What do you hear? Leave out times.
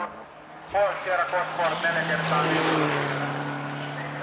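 A rally car's engine held at high revs as it slides past on a gravel stage.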